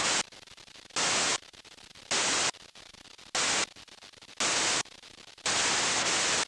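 Bursts of loud white-noise static from a VHS tape playing back a blank or damaged stretch, cutting in and out six times at uneven intervals. The last burst is the longest, about a second, and ends near the close.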